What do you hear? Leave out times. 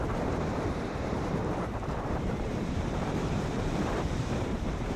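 Wind rushing over the microphone of a GoPro carried on a Sky Eye RC plane in flight.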